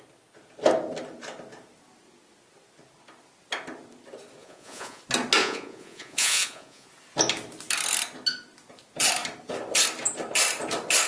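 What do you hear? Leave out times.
Hand ratchet wrench on a socket extension turning a screw, its pawl clicking with each back-swing.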